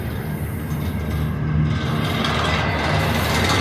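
Union Pacific double-stack intermodal well cars rolling slowly past: a steady low rumble of steel wheels on the rails. A rushing, rattling noise grows louder from about halfway.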